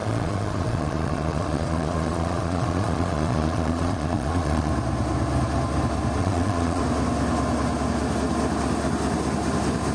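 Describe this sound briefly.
GEU-40 diesel-electric locomotive running steadily as it pulls a container freight train away, with a continuous engine drone and the rumble of the wagons rolling past.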